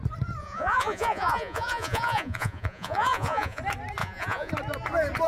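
Sideline crowd at a soccer match: several people talking and calling out over one another, with scattered sharp knocks and claps.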